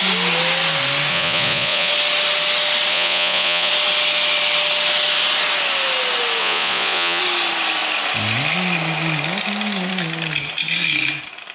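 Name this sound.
power tool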